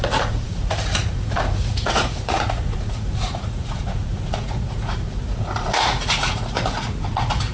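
Handling noises of unpacking a new oil filter: short rustles and light clicks as the filter is taken out of its cardboard box and turned in the hands, with one louder knock about five and a half seconds in.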